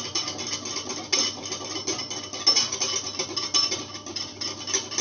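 Wire whisk beating a thin cornstarch batter in a ceramic bowl to work out the lumps: a fast, irregular run of light clicks and scrapes as the tines strike the bowl.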